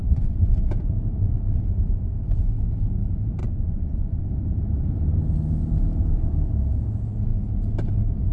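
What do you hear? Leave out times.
SsangYong Rexton Sports Khan pickup, with its diesel engine, driving slowly over an off-road course: a continuous low engine and drivetrain rumble whose pitch rises and falls gently, with a few sharp knocks from time to time.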